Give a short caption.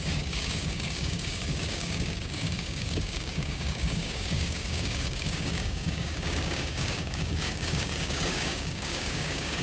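Heavy rain pelting a car's windshield and roof, heard from inside the moving car as a dense, steady hiss of drops over low road rumble.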